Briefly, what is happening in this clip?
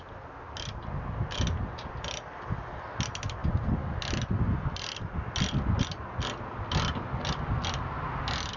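Socket ratchet wrench clicking in irregular runs as a nut on the truck's frame crossmember is turned, with short pauses between strokes.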